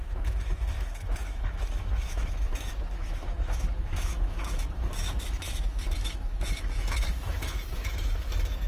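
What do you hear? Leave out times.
Durango & Silverton Narrow Gauge passenger coaches and caboose rolling past: a steady low rumble with frequent irregular clicks and clanks from the wheels on the rails.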